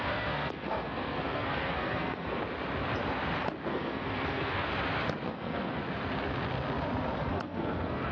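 Aerial firework shells bursting during a display: about six sharp bangs spread through, over continuous dense noise.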